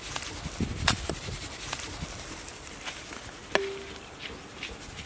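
Scattered light clicks and taps of a plastic plate and spice powder being tipped onto raw fish pieces in a steel pot, with one sharper click about three and a half seconds in.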